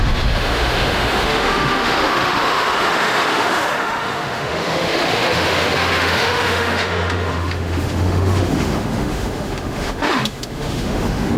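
Toyota Land Cruiser 80 off-roader driving along a forest track, its engine running under a steady rush of noise, with a low engine hum coming through more strongly in the middle.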